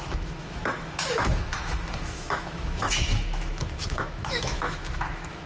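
Table tennis rally: the plastic ball struck back and forth by rubber-faced bats and bouncing on the table, a string of sharp clicks about one to two a second.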